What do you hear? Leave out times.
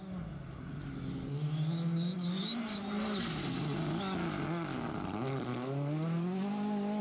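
A Ford Fiesta rally car's engine at full throttle on gravel, revs climbing and falling back with each gear change, with the hiss of tyres on loose gravel.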